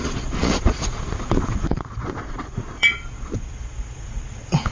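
Small metal parts and tools being handled: two sharp knocks about one and a half seconds in, then a single metallic clink with a brief ring about three seconds in, and a few lighter clicks.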